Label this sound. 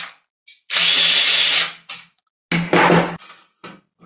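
cordless drill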